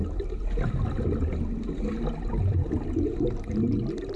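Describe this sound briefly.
Muffled pool water heard through a submerged camera.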